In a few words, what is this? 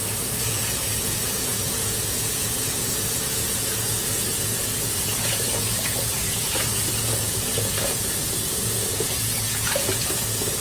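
water tap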